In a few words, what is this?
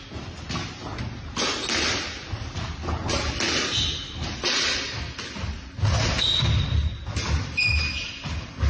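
squash ball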